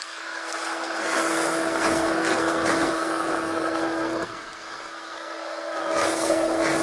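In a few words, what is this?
pouring seed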